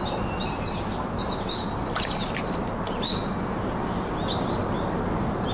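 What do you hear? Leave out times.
Small birds chirping repeatedly over a steady outdoor background with water trickling.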